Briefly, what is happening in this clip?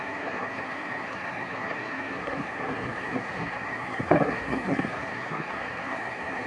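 Scania timber truck's engine running steadily to power its loader crane, with a steady hum throughout.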